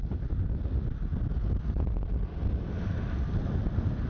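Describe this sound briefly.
Loud, steady wind buffeting on a microphone moving at downhill longboarding speed, a low rumbling rush with a fainter hiss above it.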